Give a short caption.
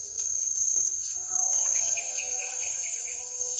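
Steady high-pitched drone of insects in tropical forest undergrowth.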